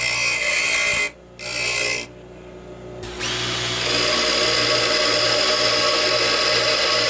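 Steel tip being ground on a Delta bench grinder for about three seconds, with a couple of short breaks. After a brief lull, a Makita cordless drill spins a steel rod against a running belt sander, a steady whirring grind that changes pitch near the end.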